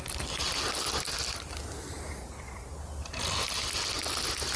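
Fishing reel on a feeder rod being cranked, a faint run of quick small clicks, winding in a rig that has caught lake weed. The winding comes in two spells with a pause of about two seconds in the middle.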